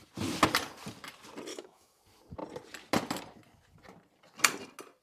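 Someone rummaging through storage boxes and drawers: a string of sharp knocks and bumps, with scraping and rustling between them, as containers are opened and things moved about.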